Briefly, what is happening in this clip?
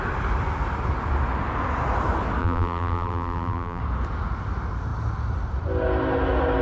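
Freight train's multi-tone air horn sounding long warning blasts.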